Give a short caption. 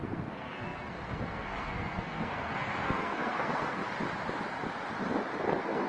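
Steady road traffic on a busy multi-lane city street heard from above.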